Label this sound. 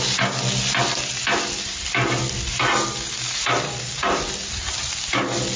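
griddle frying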